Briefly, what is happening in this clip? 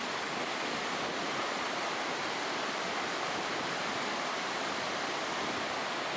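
Ocean surf breaking steadily.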